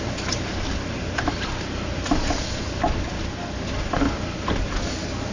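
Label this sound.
handling noise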